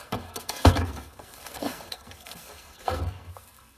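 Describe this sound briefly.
Hollow knocks and thumps of a blue plastic barrel being dragged, bumped and set upright.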